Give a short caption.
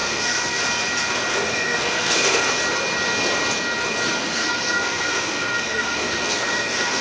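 Freight cars of a Union Pacific manifest train rolling past: a steady rumble and rattle of wheels on the rails with scattered clacks, and a steady high whine.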